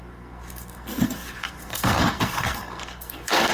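Handling noises from carded die-cast toy cars in plastic blister packs being moved about: a few short knocks and rustles, the loudest about two seconds in and another just before the end.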